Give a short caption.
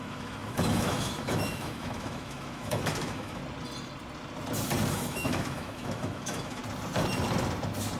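Mack LR garbage truck with a Curotto Can arm running.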